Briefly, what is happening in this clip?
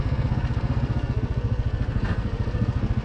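Royal Enfield Bullet's single-cylinder engine running under way.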